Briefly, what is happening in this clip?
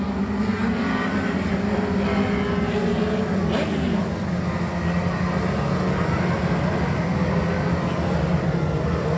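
A pack of 600 micro sprint cars racing on a dirt oval, their 600cc motorcycle engines running hard. Several engine notes overlap and rise and fall in pitch as the cars pass by.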